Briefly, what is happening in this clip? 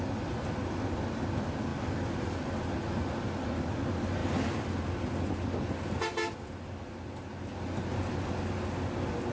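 Steady engine and road noise inside the cabin of a moving intercity bus.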